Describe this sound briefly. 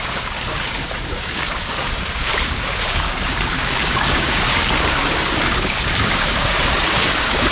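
Seawater rushing and splashing steadily around a mesh net basket held in the sea against a boat's hull.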